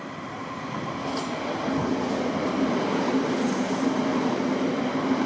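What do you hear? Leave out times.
Southern electric multiple unit train running past on the rails, with a steady motor hum and wheel noise.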